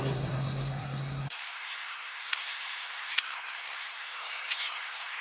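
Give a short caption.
Outdoor ambience: a soft rushing hiss that swells and fades, under a low steady hum.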